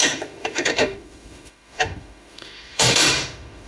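Metal clinks and clicks as a combination wrench turns a nut on a cast aluminum drill press fence, followed by a louder metal clank about three seconds in.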